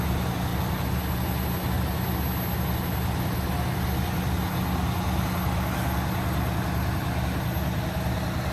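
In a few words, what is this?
fire truck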